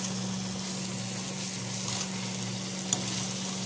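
Saucy instant noodles with chicken and greens sizzling faintly in a non-stick frying pan as the sauce cooks down, with a spatula stirring and a couple of sharp clicks against the pan in the second half. A steady low hum runs underneath.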